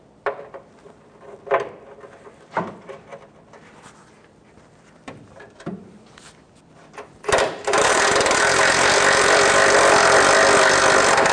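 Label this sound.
impact wrench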